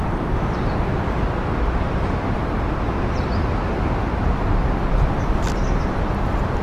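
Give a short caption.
Open-air ambience on a large cobbled square: a steady low rumble of distant traffic and air, with a few faint bird chirps.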